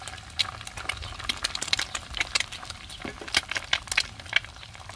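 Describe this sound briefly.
Rain pattering on a tarp shelter: a dense, irregular crackle of drops.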